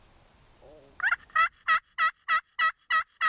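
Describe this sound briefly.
Turkey friction pot call worked with a wooden striker, imitating a hen.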